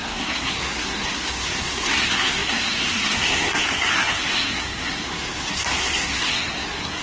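Overloaded multi-axle lorry's diesel engine labouring at low speed up a steep hairpin, a steady low rumble with hissy noise that swells twice.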